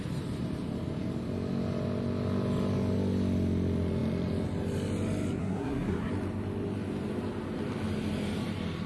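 Small motorcycles and scooters passing close by on a road one after another, their engines running in a continuous stream. The sound swells as a group goes by about three seconds in, and again near the end.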